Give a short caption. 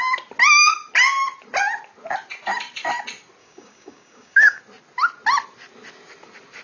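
Two-week-old Alaskan Malamute puppies whimpering and yelping: a long run of short, high cries, the first ones sliding down in pitch.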